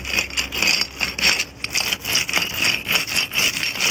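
A wheeled mortar-joint raker dragging its nail through the mortar joints between clay bricks, its small wheels rolling along the brick face: a continuous scrape that rises and falls with the strokes.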